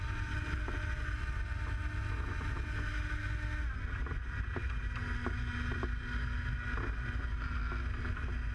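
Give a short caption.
Heavy wind rush on the microphone of a hang glider in flight, with the steady whine of the glider's harness-mounted electric propeller motor.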